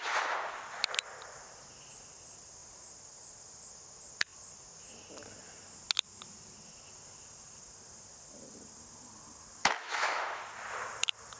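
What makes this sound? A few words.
revolver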